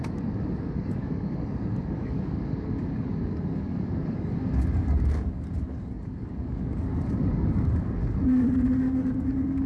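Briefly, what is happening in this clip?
Cabin noise of an Airbus A320-family jet landing: a steady roar of engines and rushing air.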